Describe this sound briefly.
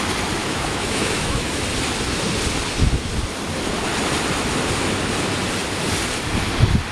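Choppy sea surf washing and breaking on the shore, a continuous rush of water. Wind buffets the microphone throughout.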